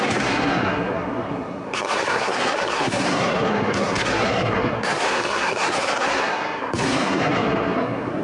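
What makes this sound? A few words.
fireworks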